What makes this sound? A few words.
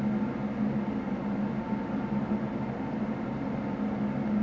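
machine hum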